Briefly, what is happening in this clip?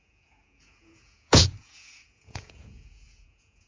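Four sharp knocks or smacks.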